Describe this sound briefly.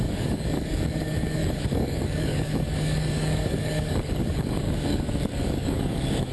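Motorcycle engine running while ridden slowly through town streets.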